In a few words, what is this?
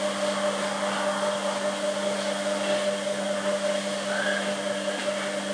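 hum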